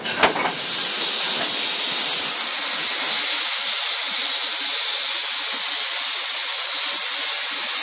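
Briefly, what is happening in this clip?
Steam locomotive 03 1010 venting steam at its cylinder.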